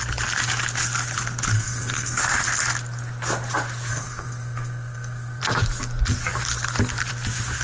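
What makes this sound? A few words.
card pack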